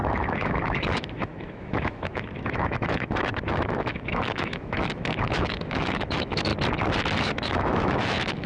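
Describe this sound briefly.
Wind buffeting the microphone of a bicycle-mounted camera on a downhill ride into a headwind.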